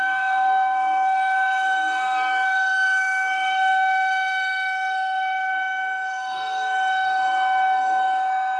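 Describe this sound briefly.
Federal Signal 2001-130 rotating electromechanical outdoor warning siren sounding a steady alert tone. It holds one pitch while its loudness swells and fades as the rotating horn turns toward and away.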